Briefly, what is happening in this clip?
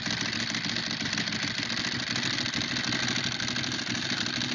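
Ducati Monster S4RS's 998 cc Testastretta L-twin engine running steadily at idle.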